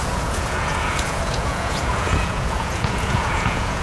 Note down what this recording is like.
a mild september afternoon. ambience in the heart of the housing estate, jet, kinds playing during classes break.